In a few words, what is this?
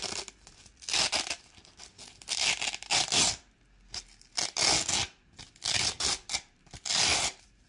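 velcro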